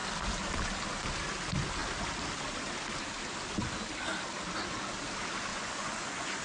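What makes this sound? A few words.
river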